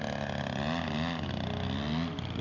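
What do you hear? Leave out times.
Desert Aircraft DA120 twin-cylinder two-stroke gas engine of a large-scale RC aerobatic plane running under throttle.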